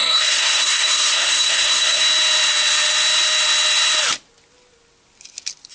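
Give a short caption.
36-volt cordless drill with a 3/16 inch bit drilling out the rivets on the base of a 1:64 diecast truck.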